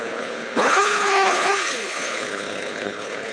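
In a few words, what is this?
chainsaw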